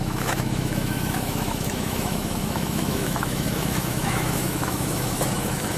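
Steady hiss over the low, even hum of idling patrol car engines, picked up on a police body camera.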